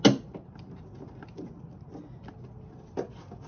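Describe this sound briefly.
Sharp plastic clicks and knocks from wiring-harness clips and plastic engine-bay trim being pressed into place by hand. There are about a dozen separate snaps.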